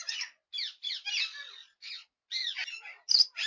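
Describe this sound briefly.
A collection of captive parrots, ring-necked parakeets and lovebirds among them, squawking and screeching over one another in short, overlapping shrill calls.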